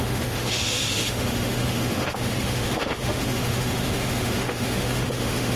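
Steady low machine hum, with a short hiss about half a second in and two sharp metal taps near the middle.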